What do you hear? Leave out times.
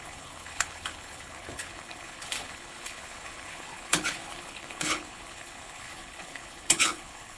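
Metal ladle stirring chop suey vegetables in a wok of simmering, cornstarch-thickened sauce.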